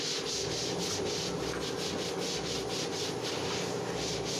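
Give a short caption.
A sponge scrubbing the inside of a kitchen wall cabinet with quick back-and-forth rubbing strokes.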